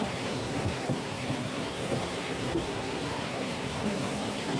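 Steady rush of a waterfall and river, with a few faint knocks. The sound drops out for a moment near the end.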